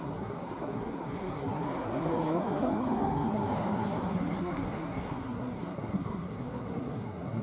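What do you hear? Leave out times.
Road traffic: a car driving past on the road beside the railway.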